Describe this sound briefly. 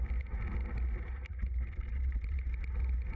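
Wind rumble on a bike-mounted action camera's microphone as a mountain bike rides down a rocky dirt trail, with the bike rattling and knocking over stones.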